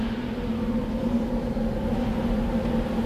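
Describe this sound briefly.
A steady low drone with a constant hum, unchanging throughout.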